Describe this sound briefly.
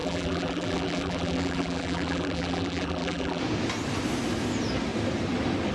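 A Deutsche Bahn ICE high-speed train runs past close by on the near track: a steady, loud rush of wheels on rails with some clatter.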